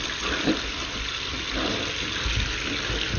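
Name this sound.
water tap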